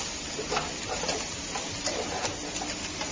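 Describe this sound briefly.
Celery and dried scallops sizzling in hot oil in a wok as they are stir-fried, a steady hiss throughout.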